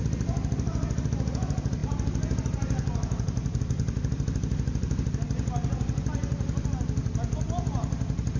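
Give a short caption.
Honda CBX 250 Twister's single-cylinder four-stroke engine, bored out to 288cc, running steadily at low revs through a loud aftermarket exhaust.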